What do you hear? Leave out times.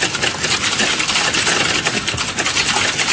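Fast, continuous typing on a computer keyboard: a dense, unbroken stream of key clicks.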